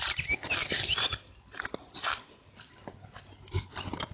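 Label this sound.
footsteps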